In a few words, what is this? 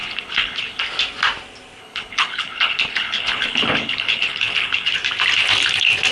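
dog claws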